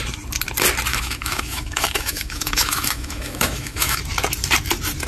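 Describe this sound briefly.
Small cardboard box being opened by hand: paper scraping and rustling as the sleeve is worked open, with a few sharp snaps.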